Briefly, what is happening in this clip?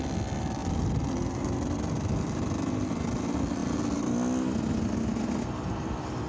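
Small dirt bike engine running, its pitch rising and falling with the throttle.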